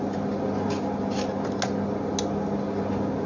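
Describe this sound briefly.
Potatoes being peeled by hand over a bowl: repeated short scraping strokes and small clicks of the blade on the skin.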